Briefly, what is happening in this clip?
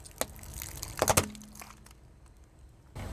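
A car tyre rolling slowly over small plastic slime barrels: a low steady vehicle rumble with repeated sharp cracks and pops as the plastic tubs split and burst.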